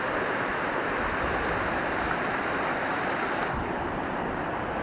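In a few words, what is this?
stream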